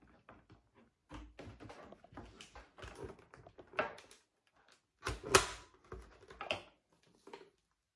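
Hard plastic clicks, taps and knocks as a motorcycle helmet and its chin-mounted camera bracket are handled and adjusted, with the loudest knocks about five seconds in.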